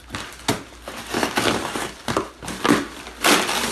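Small cardboard shipping box being torn open by hand: rustling and tearing of cardboard and packing, with a few sharp, loud rips about three seconds in.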